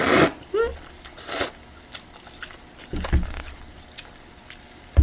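Tangy soy-sauce noodles slurped from a bowl, a loud suck in the first half-second and a shorter one a little later, then chewing with small wet clicks. Two low thumps on the table come later, around the time the bowl is set down.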